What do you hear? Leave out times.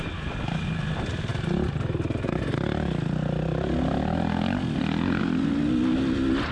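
Enduro motorcycle engine revving up and down over and over.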